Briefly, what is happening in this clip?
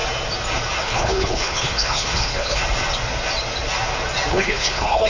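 Basketball game broadcast audio: steady arena crowd noise with a basketball bouncing on the court and a commentator's voice faint underneath.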